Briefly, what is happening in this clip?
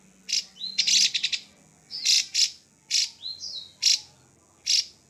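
Caged drongo (srigunting) singing loudly: short whistled notes and chips broken by gaps.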